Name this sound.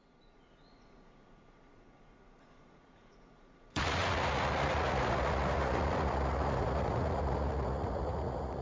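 explosion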